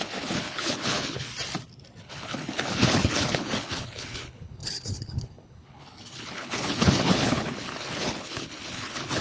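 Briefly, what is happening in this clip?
Radish leaves rustling and soil crumbling and scraping as fingers dig around radish roots in a pot, in several stretches broken by short silences.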